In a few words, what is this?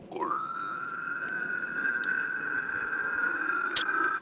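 human voice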